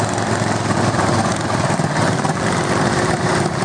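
Engines of three racing lawn mowers running at racing speed in a close pack, a loud steady engine drone.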